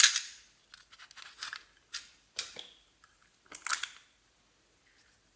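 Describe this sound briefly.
Small beads, sequins and glitter shaken out of plastic toy containers onto slime: a string of short rattles and plastic clicks with silence between them.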